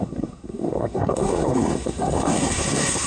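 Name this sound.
drone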